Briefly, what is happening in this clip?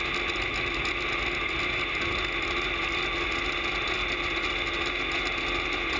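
Supercharged engine of a nostalgia top fuel dragster idling steadily at a constant speed, heard close up from a camera mounted on the car's chassis.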